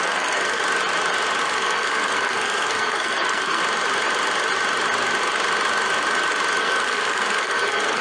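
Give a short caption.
Film projector running: a steady mechanical whirr with a constant high tone.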